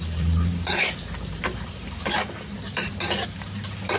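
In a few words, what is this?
spatula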